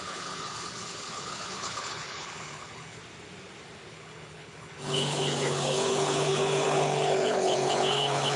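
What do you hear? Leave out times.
Engines of drifting SUVs and pickups revving, with tyres spinning on wet pavement.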